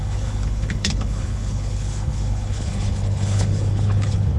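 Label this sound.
engine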